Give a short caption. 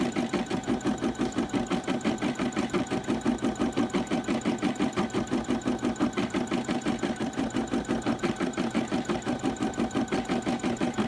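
Brother embroidery machine stitching out a design, its needle running in a fast, even rhythm.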